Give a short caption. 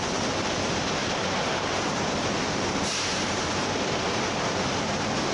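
Continuous loud rushing roar of a foundry's magnesium wire treatment station for ductile iron, with three faint sharp knocks spread through it.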